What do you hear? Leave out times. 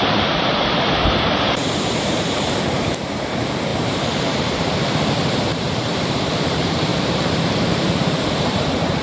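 Swollen river in flood, fast brown water rushing through and past barrage gates: a steady, loud roar of turbulent water.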